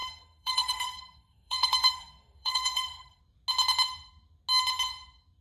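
Teknetics Omega 8500 metal detector sounding its target tone about once a second, one short ringing beep for each sweep of the coil over four dimes set less than a coil width apart. This is a recovery-speed test at a normal swing speed.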